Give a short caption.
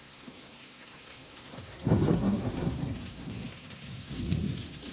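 Torrential rain hissing steadily on paving and steps.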